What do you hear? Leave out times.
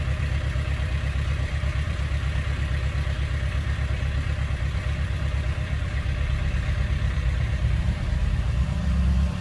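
Heavy diesel engine of an earthmoving machine running steadily.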